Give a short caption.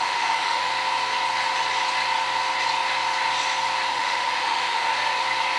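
Steady machine hum with a few constant whining tones that do not change.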